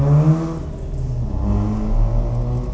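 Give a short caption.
Car driving over a rough road, heard from inside the cabin as a steady low rumble.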